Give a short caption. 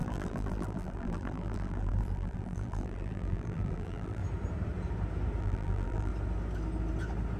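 Heavy diesel earthmoving machinery, a bulldozer and dump trucks, running steadily as they work.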